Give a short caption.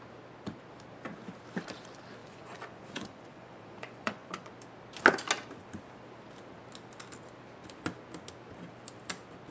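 Irregular small clicks, taps and rustles of plastic and thin wire as a Lenovo ThinkPad E550's display back cover is handled and its antenna and webcam cables are pulled free.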